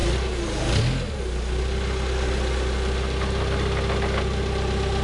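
An engine idling steadily, with a brief surge about half a second in and a steady whine that comes in shortly after and holds.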